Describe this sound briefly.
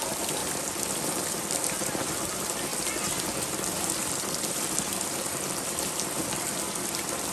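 Heavy rain falling steadily onto floodwater: a dense, even hiss made of countless small drop impacts.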